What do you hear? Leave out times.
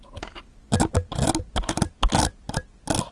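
Close-miked handling of a Zoom handheld recorder: fingers and nails tapping and scratching on its body make sharp, irregular clicks and scrapes in quick clusters with short pauses between.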